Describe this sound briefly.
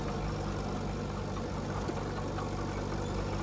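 Diesel engine of a Komatsu D20P bulldozer running steadily.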